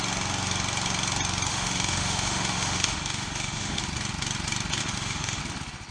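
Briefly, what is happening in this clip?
Hayter Pro rotary lawn mower's engine running steadily after being started.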